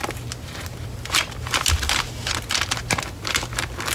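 Pages of a paperback journal being flipped through by thumb: an irregular run of quick paper flicks and rustles, a few sharper ones about one and a half seconds in.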